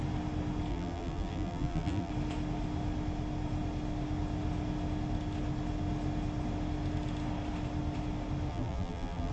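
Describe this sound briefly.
Scania K280UB city bus driving along, heard from inside the cabin: a steady engine and drivetrain drone with a constant hum.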